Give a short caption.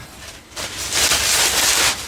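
Close-miked clicks and knocks.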